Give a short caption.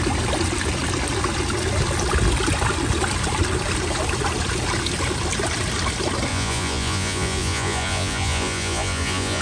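Water from a small garden rock fountain trickling and splashing steadily over the stones.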